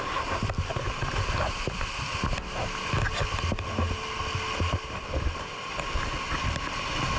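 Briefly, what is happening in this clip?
Loud, steady rush of white water pouring down a spring-fed cascade, heard from right inside the falling water and spray.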